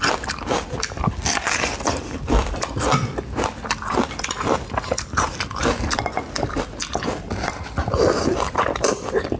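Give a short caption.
Close-miked eating: crunchy bites and chewing of a whole raw red onion, with a few loud slurps of wide noodles in spicy broth.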